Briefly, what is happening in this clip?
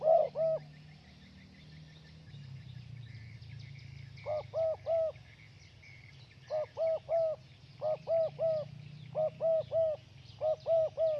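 Spotted dove cooing, the notes broken into quick stuttering groups of three ('gagap' style).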